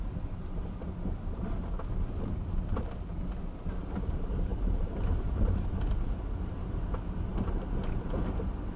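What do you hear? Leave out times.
Car driving through city traffic: a steady low road and engine rumble with scattered short clicks and knocks.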